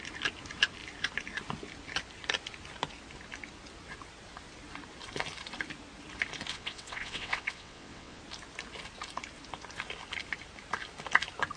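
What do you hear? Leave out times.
Domestic cat chewing and biting raw chicken head and meat: irregular wet clicks and crunches of teeth on bone and flesh, close up.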